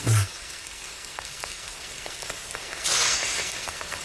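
A heavy low thump just after the start, then scattered faint ticks and a brief rush of hiss about three seconds in.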